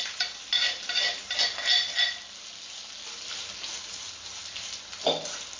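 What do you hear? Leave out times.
Salted lemon pickle pieces frying in hot tempering oil in a kadai while they are stirred with a spoon.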